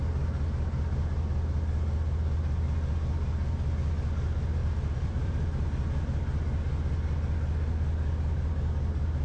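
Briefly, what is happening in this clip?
Diesel locomotive engine running steadily under way, a constant low drone.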